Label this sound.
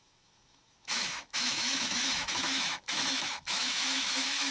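cordless driver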